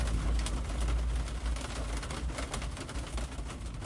Sound effects > Natural elements and explosions
Medium Rain on Jeep Roof - Interior 2
Medium rain on roof of Jeep Wrangler, including some thunder. Interior recording.
vehicle, weather, raining, raindrops, rain